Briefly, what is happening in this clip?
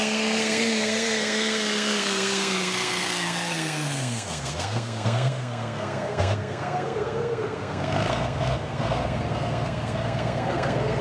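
A pulling vehicle's engine held at high revs under load.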